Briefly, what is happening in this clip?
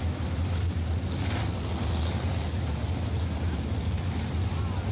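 A pack of winged 410 sprint cars running past on a dirt oval, their 410-cubic-inch V8 engines making a loud, steady, overlapping drone.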